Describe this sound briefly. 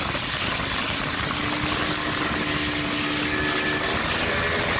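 Speedboat engine running at speed, a steady hum with a slight shift in pitch now and then, over the rushing of water and spray from the boat's wake.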